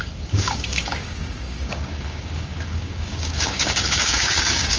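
Water sloshing and dripping as a plastic mesh eel trap is moved and lifted in shallow water: scattered small splashes, then a denser run of crackling splashes about three and a half seconds in, the loudest part.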